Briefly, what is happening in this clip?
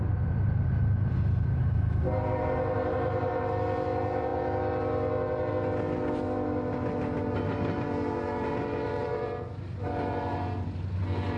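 Diesel locomotive air horn sounding a multi-note chord in long blasts.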